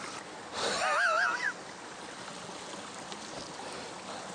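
Shallow stream trickling steadily as a bucket is rinsed in it, with a short, wavering groan of disgust from a man about a second in.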